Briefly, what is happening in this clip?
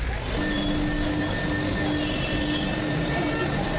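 Steady machine hum from metro station machinery.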